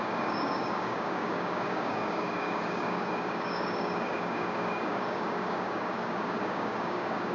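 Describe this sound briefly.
MTR M-Train running along an underground platform, heard from inside the carriage: steady rumble with the electric traction drive's hum and whine.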